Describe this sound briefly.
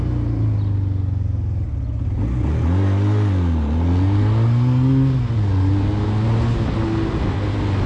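SMC Barossa 250 quad's 250 cc twin-cylinder engine running as the quad is ridden, heard from on board.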